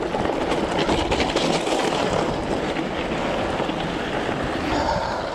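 Steady rush of wind on the microphone while a gravel bike rolls over a rough, rocky gravel trail, with a scatter of small crunches from the tyres on stones.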